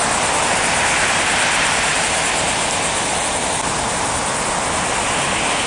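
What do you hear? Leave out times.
Ocean surf.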